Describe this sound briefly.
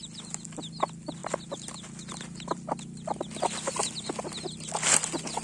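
A hen clucking up close while she pecks at food among dry leaves, with many short sharp taps and rustles from the pecking and scratching.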